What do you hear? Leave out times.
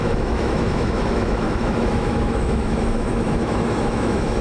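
Truck diesel engine running steadily to drive the hydraulics of a Terex Telelect Commander 6000 digger derrick as its boom is worked, a constant hum with a faint high whine.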